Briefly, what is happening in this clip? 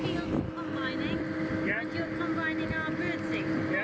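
Wind buffeting the microphone in uneven gusts, with a steady low hum running beneath it.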